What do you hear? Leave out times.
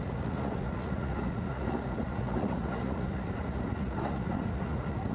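JR electric train running steadily, heard from inside the front car: a constant rumble of wheels on rail with a thin steady whine over it and a few faint clicks of wheels over rail joints.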